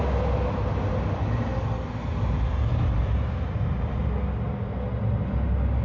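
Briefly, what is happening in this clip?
Road traffic going by: a steady low rumble of passing cars and trucks.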